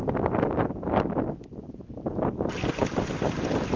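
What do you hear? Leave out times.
Wind buffeting the camera microphone.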